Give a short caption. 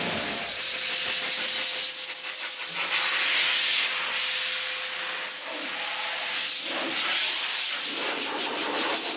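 Pressure-washer jet spraying water onto a car's paintwork, rinsing off foam.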